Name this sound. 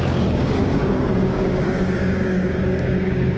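tractor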